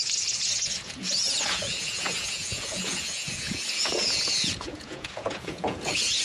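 Fly reel's drag running as a hooked trout pulls line off it, a fast high buzz that stops for about a second after the middle and then starts again, with light knocks from handling the rod.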